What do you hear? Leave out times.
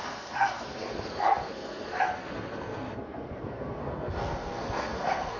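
Typhoon wind and heavy rain as a loud, steady rushing noise.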